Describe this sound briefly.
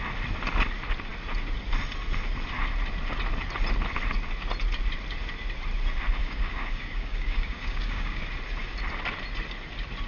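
Water sloshing and splashing against the hull of a small Walker Bay 10 sailing dinghy under way, with wind rumbling on the microphone.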